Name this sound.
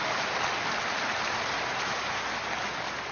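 crowd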